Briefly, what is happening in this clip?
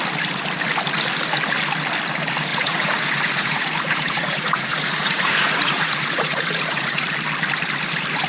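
Shallow water running and trickling steadily down a narrow channel freshly cleared through beach sand, the drainage ditch flowing again after being plugged.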